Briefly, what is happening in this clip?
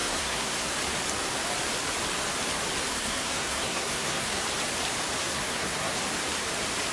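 Waterfall spilling down a rock wall into a pool.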